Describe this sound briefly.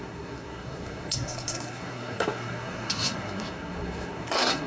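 Aviation tin snips cutting thin aluminum flashing in short, irregular clipped strokes, with the sheet clanking and rattling as it is handled.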